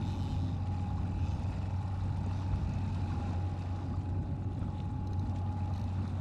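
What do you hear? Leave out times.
Boat motor running steadily at trolling speed through choppy water: a constant low hum with a thin, steady high whine above it.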